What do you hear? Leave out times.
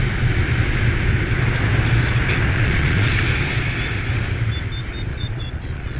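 Airflow rushing over the microphone during paraglider flight.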